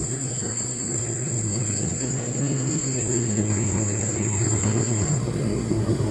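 An insect, such as a cricket or cicada, calling on one steady high-pitched note that cuts off suddenly about four and a half seconds in, over a low outdoor rumble that grows a little louder toward the end.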